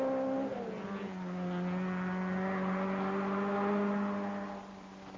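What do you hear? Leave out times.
1970s rally car engine running hard on a gravel stage.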